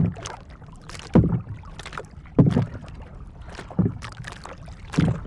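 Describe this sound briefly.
Rowing strokes in water.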